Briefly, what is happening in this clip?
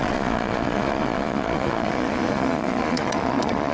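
Steady rush of wind and tyre noise on the camera microphone from an e-bike rolling fast on a descent.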